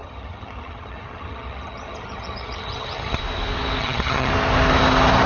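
Rushing noise of an approaching high-speed train, swelling steadily louder, with a faint steady whistle.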